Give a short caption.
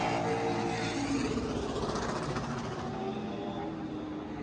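Race car engines running, their pitch rising and falling.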